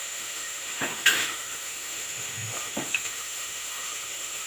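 Tomatoes, onions and chilies sizzling steadily as they sauté in oil in an aluminium pot, with a few scrapes of the stirring utensil against the pot, the loudest about a second in.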